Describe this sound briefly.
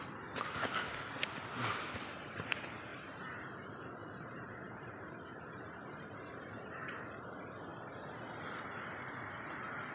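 Steady, high-pitched insect chorus, an unbroken shrill buzzing that does not change.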